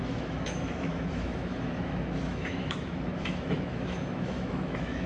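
Steady gym background noise with a low hum, broken by several light clicks and clinks as a lifter settles onto a bench and grips a loaded barbell. A short, thin, high squeak comes about four and a half seconds in.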